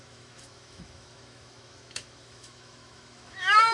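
A cat being bathed in a bathtub meows once near the end, a long drawn-out meow that rises and then falls in pitch. Before it there are only a couple of faint knocks.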